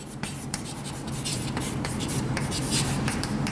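Chalk writing on a blackboard: a run of quick scratching strokes and taps, over a steady low hum.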